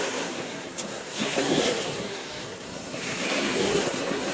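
Small waves washing up onto a pebble shore and draining back, rising and falling in about three surges.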